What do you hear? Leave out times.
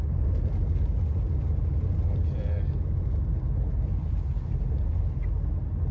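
A car driving on a wet road, heard from inside the cabin: a steady low rumble of road and engine noise.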